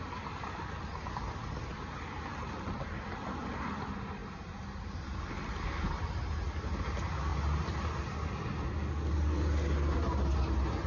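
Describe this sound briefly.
Highway driving noise: tyres on concrete interstate pavement and a steady low engine and road rumble.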